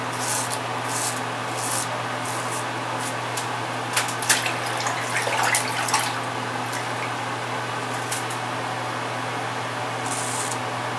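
Dorco Pace six-blade cartridge razor scraping through lathered stubble in short, scratchy strokes, with a few sharper clicks about three and a half to five and a half seconds in, over a steady low hum.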